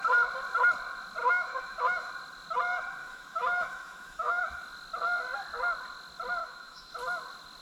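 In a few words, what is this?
goose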